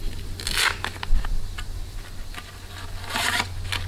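Nylon fabric of a float tube's stripping apron rustling as a rod is pushed through its sleeve, with two brief swishing scrapes, about a second in and near the end.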